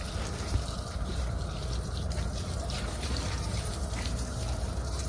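Water running from a garden hose onto a pile of rocks, a steady trickling hiss over a constant low rumble.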